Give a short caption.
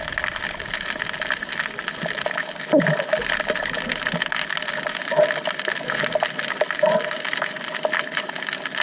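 Underwater sound over a coral reef as picked up by an action camera: a steady water hiss with many small crackling clicks.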